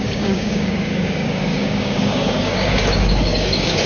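Road vehicle engine running steadily, with a low rumble that grows louder about three seconds in.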